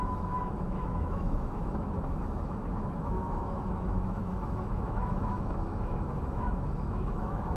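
Smart ForTwo driving, its engine and road noise a steady low rumble inside the cabin.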